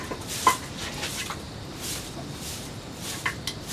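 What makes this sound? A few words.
clinks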